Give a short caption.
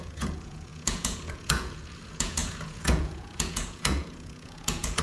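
A bicycle drivetrain is turned by hand while being shifted through the gears, its chain freshly lubricated. The chain runs over the rear cassette, broken by many irregular sharp clicks from the shifting and the ratcheting rear hub.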